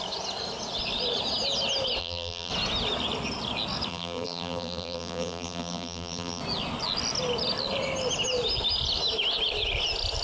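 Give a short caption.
Outdoor spring birdsong: many songbirds singing at once in a dense, continuous chorus of fast, high chirping notes.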